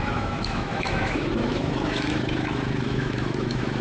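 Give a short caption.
Street traffic noise from motorbikes and a bus.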